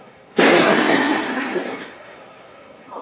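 A sudden loud crash about three-quarters of half a second in, dying away over about a second and a half, as a person falls onto a concrete driveway, heard through a security camera's microphone.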